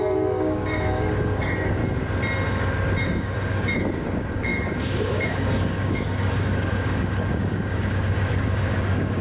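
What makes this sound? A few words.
diesel locomotive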